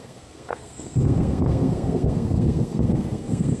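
Thunder that sets in suddenly about a second in and rolls on as a deep rumble with repeated cracks, the sound of a storm breaking.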